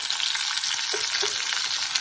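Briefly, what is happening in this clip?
Hot oil sizzling steadily in a nonstick frying pan, tempering cumin seeds, sliced garlic and green chilli, as crushed red chilli flakes go in.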